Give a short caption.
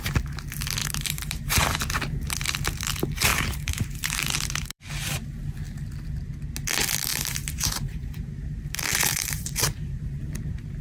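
Dried plaster clay crackling and crunching as fingers squeeze, crack and peel its coating away, in irregular bursts with short pauses between them.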